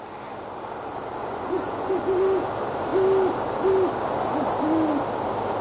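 A pair of great horned owls hooting back and forth in duet. A series of short, low hoots begins about one and a half seconds in, some in quick clusters and others spaced apart, over a steady background hiss.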